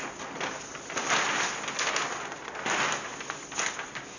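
Large paper plan sheets rustling and crinkling as they are handled and spread flat, in several uneven bursts.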